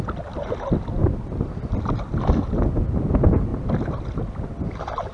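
Wind buffeting the microphone, a low uneven rumble that swells and eases in gusts.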